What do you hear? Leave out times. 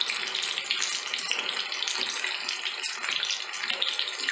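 Hot oil sizzling and crackling steadily as chicken kabab pieces deep-fry in a steel kadai.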